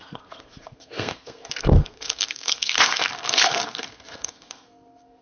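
Foil wrapper of a hockey card pack being torn open and crinkled by hand, with a short dull thump about one and a half seconds in just before the crinkling.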